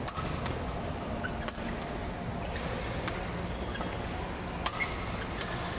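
Badminton racquets striking a shuttlecock during a doubles rally: a string of sharp clicks at uneven intervals, with brief squeaks of court shoes, over the steady din of play on the other courts of a busy hall.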